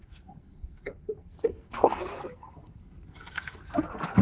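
Small knocks and clicks in a small aluminium fishing boat while a hooked kahawai is reeled in. Near the end comes a louder splashing rush as the fish comes to the surface at the boat's side.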